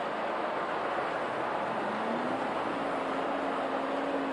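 Manitou MLT 1035 telehandler's turbo diesel engine running loud and close, with a heavy rushing noise over it. About two seconds in the engine's pitch rises a little and then holds steady at the higher speed.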